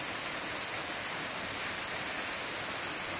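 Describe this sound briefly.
A waterfall's falling water rushing, a steady, unchanging hiss.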